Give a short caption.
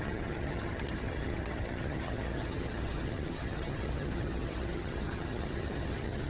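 Steady background hiss with a low hum, like a room fan or air conditioner, with no distinct events.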